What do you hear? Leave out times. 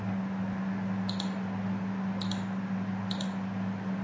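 Computer mouse clicks, about ten sharp clicks scattered through, several in quick pairs, over a steady low electrical hum.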